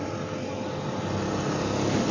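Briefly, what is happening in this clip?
A motorcycle approaching along the road.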